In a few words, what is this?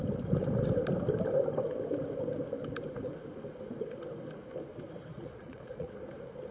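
diver bubbles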